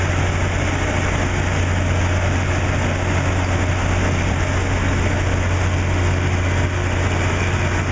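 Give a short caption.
Loram rail grinder train running along the track while grinding the rail: a loud, steady low hum under an even rushing noise that does not let up.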